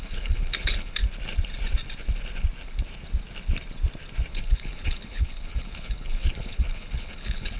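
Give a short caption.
Cannondale Trail 7 mountain bike rolling over a dirt and gravel trail: tyres crunching and the bike rattling and clattering over the bumps, with a low rumble underneath.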